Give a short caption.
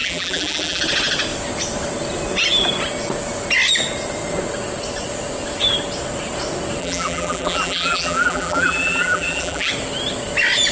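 Yellow-rumped cacique calling.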